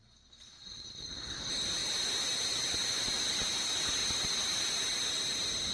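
Stacked pallets of glass bottles collapsing: a long, loud crash of breaking and clinking glass that builds over the first second or two and then keeps going, with a steady high whine over it.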